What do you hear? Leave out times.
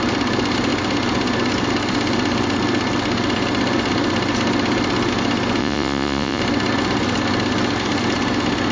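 Steady mechanical whir and hum of an 8mm film projector running during the transfer, unchanging throughout, with no sound from the filmed scene.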